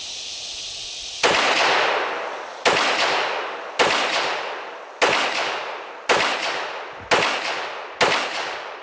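A .45 ACP 1911 pistol firing Sig Sauer Elite Performance hollow-point ammunition: eight shots at about one a second, starting about a second in, each ringing out in a long echo.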